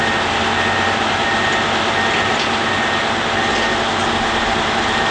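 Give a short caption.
Diesel engines of heavy earth-moving machinery, an excavator and bulldozers, running steadily under load.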